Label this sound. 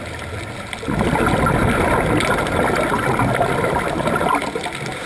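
scuba bubbles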